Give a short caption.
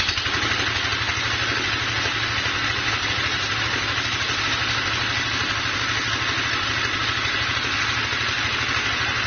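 Single-cylinder stationary diesel engine running steadily with a fast, even beat.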